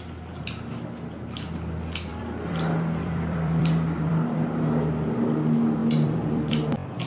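Wet chewing and lip-smacking of people eating rice and chicken by hand, with many sharp smacking clicks. Under it a steady low hum grows louder and stops suddenly near the end.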